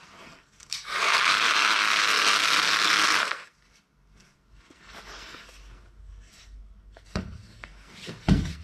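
A handheld power tool runs steadily for about two and a half seconds, starting just after a click and stopping abruptly. Then come light knocks and handling of workpieces, with a sharper knock near the end.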